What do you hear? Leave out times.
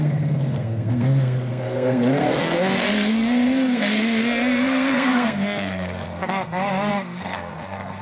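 Rally-prepared Volkswagen Golf Mk1's engine revving hard, its pitch climbing and dropping again and again as the driver works through the gears.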